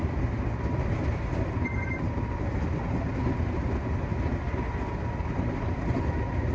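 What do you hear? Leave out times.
Meitetsu 2200 series electric train running at speed, heard from inside the driver's cab: a steady rumble of wheels on rail with faint, thin high tones above it.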